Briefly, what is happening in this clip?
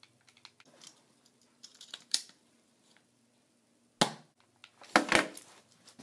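Several sharp plastic clacks and snaps from toy foam-dart blasters being handled, primed and fired, a handful spread out with quiet between.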